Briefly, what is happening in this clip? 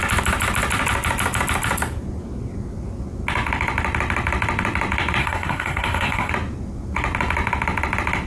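Fast typing on a K87 tenkeyless mechanical keyboard fitted with Gateron KS3 Black linear switches and PBT dye-sub OEM-profile keycaps.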